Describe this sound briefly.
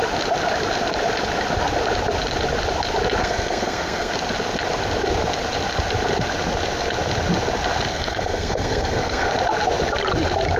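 Underwater sound picked up by a submerged camera.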